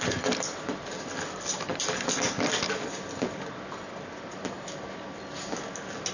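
Hard plastic IQ Treat Ball rattling as a dog noses and rolls it across a carpet, with treats shaking about inside it. It makes irregular clicks and clatters, in clusters, with quieter gaps between.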